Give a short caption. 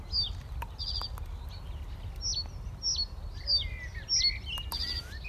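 Birdsong.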